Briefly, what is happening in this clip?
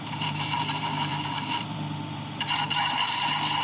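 Small metal-working lathe running while its cutting tool turns down the edge of a wooden disc to size.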